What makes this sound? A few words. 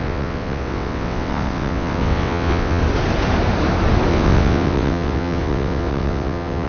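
ocean waves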